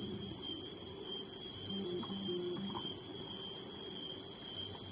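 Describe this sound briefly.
Night chorus of crickets.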